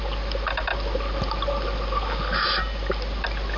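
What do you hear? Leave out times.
Scuba diver breathing through a regulator underwater.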